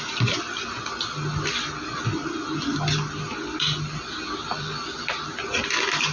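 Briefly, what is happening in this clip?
Paper and plastic being handled: small clicks and rustles as a sauce sachet is torn and squeezed over a paper fries bag.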